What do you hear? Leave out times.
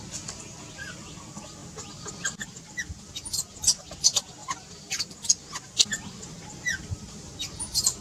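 Many short, high chirps and squeaks from small animals, scattered irregularly, over a steady low background hum.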